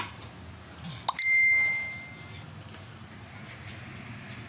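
A metal cooking utensil clinks against a frying pan, then one clear metallic ding rings out about one and a half seconds in and fades over about a second.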